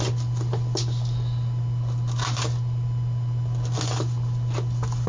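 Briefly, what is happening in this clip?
A 2023 Leaf Ultimate Hockey box being unwrapped and opened by hand: scattered crinkles, clicks and scrapes from the shrink-wrap, the cardboard box and a clear plastic card case. A steady low hum runs underneath.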